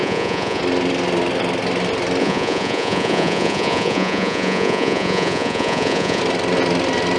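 Weibang Virtue 53 SMP Pro petrol mulching mower running steadily as it cuts long, rough grass, a constant engine hum with no change in tune.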